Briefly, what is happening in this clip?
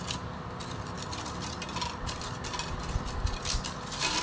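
Thin split-bamboo strips clicking and rustling as they are hand-woven over and under one another into the base of a fish creel, with irregular light ticks and a few soft low thumps.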